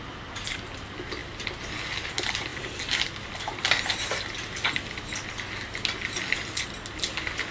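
A person eating by hand, chewing a boiled egg and tearing a whole cooked chicken with the fingers: wet squishing and many small clicks, over a steady low hum.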